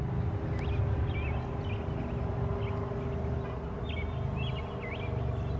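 Short, high bird chirps repeated every second or so, more of them near the end, over a steady low rumble with a constant hum.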